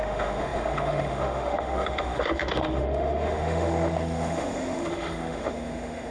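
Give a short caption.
A Lada Niva's engine revving up and down as it churns through deep mud on a rutted track, wheels slipping. It grows louder as the car draws close.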